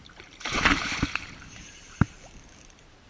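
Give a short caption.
A hooked northern pike thrashing at the surface beside a kayak.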